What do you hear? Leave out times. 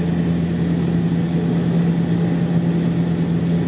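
Cabin drone of a Bombardier Dash 8 Q400 climbing out after takeoff: its Pratt & Whitney PW150A turboprops and six-blade propellers make a loud, steady low hum with several steady tones, heard from a window seat beside the propeller.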